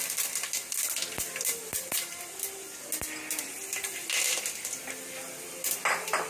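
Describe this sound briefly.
Whole spices crackling in hot oil in a pressure cooker: sharp, irregular pops and clicks.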